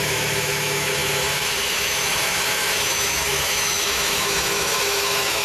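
Electric power drill running steadily under load, boring a small pilot hole through the delivery box, with a steady motor whine over the cutting noise.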